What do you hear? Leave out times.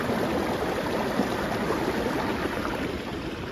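A small creek running over rocks through the undergrowth.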